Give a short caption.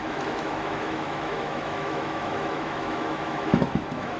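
Horizontal boring mill running with a steady mechanical hum carrying several steady tones.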